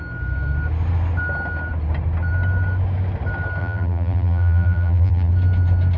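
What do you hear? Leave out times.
Caterpillar D10T bulldozer's C27 diesel engine running under load.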